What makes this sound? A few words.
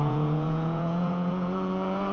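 rally car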